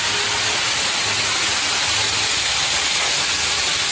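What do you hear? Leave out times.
Steady hiss of many N scale Kato model trains running at once on their track.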